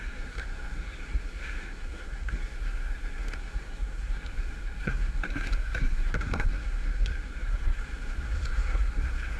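Paddle strokes and water splashing and lapping around a sit-on-top sea kayak's hull, over a low steady rumble of wind on the microphone. A few sharp knocks of gear against the hull come about five to six seconds in.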